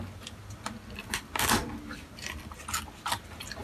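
Dalstrong Gladiator series knife cutting along the backbone of a raw chicken, making irregular crunching clicks as the blade goes through the rib bones, with one louder snap about one and a half seconds in.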